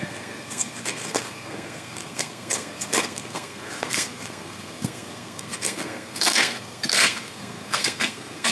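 A cat's paws patting and scratching at loose sheets of printer paper: irregular light taps and paper crinkles, with two louder rustles a little past the middle.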